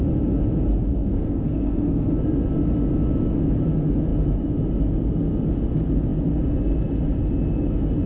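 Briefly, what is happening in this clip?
Airbus A321-200 jet engines at takeoff power heard from inside the cabin: a loud steady roar through the takeoff run and climb-out.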